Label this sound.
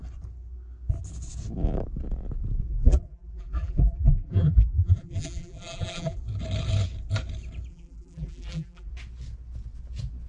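handling noise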